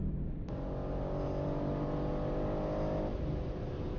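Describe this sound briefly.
BMW M3 Competition's twin-turbo straight-six under hard acceleration, heard from inside the cabin.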